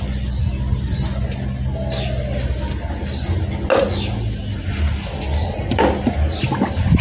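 Two sharp clicks about two seconds apart from the parts of a field-stripped Beretta 9mm pistol being handled during cleaning, over a bird's short falling chirp repeating about every two seconds and a low steady hum.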